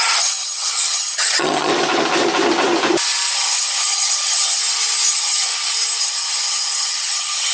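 Table saw blade cutting through pallet wood, in spliced clips. A short burst comes just after the start, then a fuller, deeper-sounding cut from about one and a half to three seconds that stops abruptly. After that comes a long, steady, even cut as the glued-up panel is fed through.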